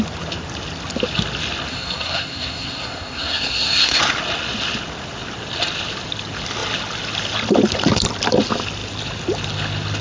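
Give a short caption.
Muddy puddle water sloshing and splashing as a body in a nylon snowsuit moves through it.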